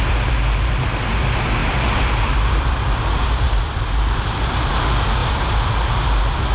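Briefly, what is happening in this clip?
A car driving steadily on a wet road: constant tyre and wind noise with a heavy low rumble.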